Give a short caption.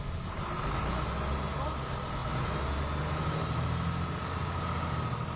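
On board a MAN 18.220LF single-decker bus under way: the diesel engine and drivetrain run steadily, swelling and easing with the driving.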